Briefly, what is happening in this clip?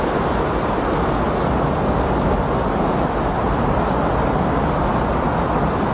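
Steady windstorm sound: a loud, even rushing noise with no gusts, swells or breaks.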